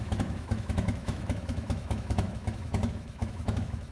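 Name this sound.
motorcycle engine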